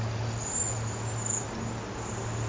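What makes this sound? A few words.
birds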